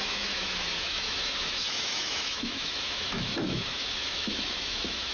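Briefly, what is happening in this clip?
Steam locomotive chuffing in a rapid, even rhythm that slows and drops in pitch as the train loses speed.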